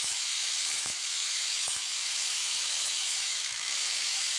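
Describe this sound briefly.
Electric rotary hammer with a chisel bit chiselling a channel into a brick wall for electrical conduit.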